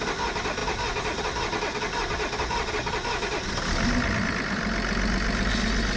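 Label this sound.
car engine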